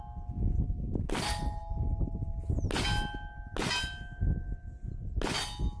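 Five Glock pistol shots at steel plate targets, each hit followed by a clear metallic ring from the struck plate. The shots come at uneven spacing, about a second and a half apart, with two closer together near the middle.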